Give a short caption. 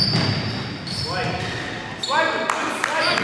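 Basketball being dribbled and bouncing on a hardwood gym floor during live play, with players' shouts and short high sneaker squeaks, all echoing in a large gym.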